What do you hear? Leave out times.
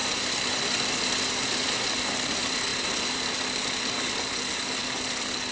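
Electric food processor motor running steadily as it grinds sunflower seeds.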